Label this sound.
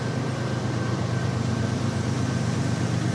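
train horn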